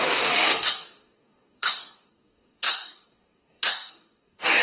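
Steady rush of falling water that cuts off abruptly about half a second in. Three sharp hits follow, about a second apart, each fading fast, with near silence between them. The rush of water returns just before the end.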